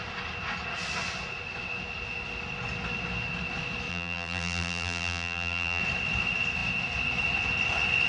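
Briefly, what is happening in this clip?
Chinese 2-8-2 steam locomotive working a loaded freight train past, with rhythmic exhaust beats and rail clatter.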